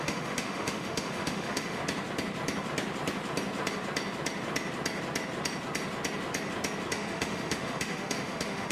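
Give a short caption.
A steady motor hum.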